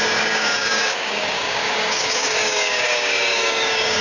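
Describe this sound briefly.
Makita angle grinder cutting into the steel of an old chainsaw guide bar with an abrasive disc: a steady motor whine over a harsh grinding hiss.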